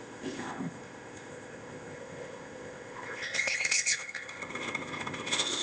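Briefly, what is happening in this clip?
Wood lathe running with a low steady hum while a five-eighths Forstner bit in a drill chuck bores into the spinning wooden shaker blank.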